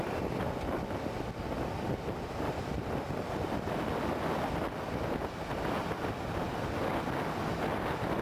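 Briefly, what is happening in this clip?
Steady wind and road noise from a moving vehicle, with wind rushing over the microphone.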